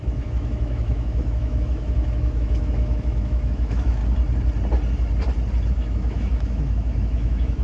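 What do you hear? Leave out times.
Passenger train running along the track, heard from an open coach doorway: a steady low rumble of wheels on rail.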